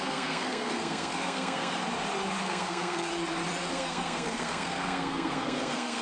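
A pack of KF2 racing karts with 125 cc two-stroke engines running hard, several engine notes overlapping and rising and falling in pitch.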